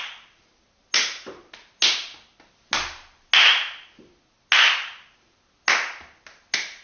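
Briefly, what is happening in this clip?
Hand claps and slaps on the knees in the rhythm of a clapping game, played without singing: a string of sharp claps, some in quick pairs, with a duller knee slap ending each phrase, four phrases in all.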